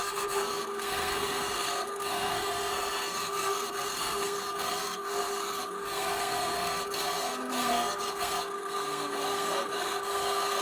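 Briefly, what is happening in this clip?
Electric wood lathe running with a steady tone while a gouge cuts into the spinning wooden bowl blank, a continuous rough hiss and scrape as shavings peel off.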